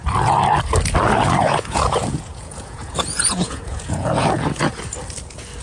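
Dalmatian mother and puppies playing rough: short, noisy dog vocalisations and scuffling in the first two and a half seconds, and again about four seconds in.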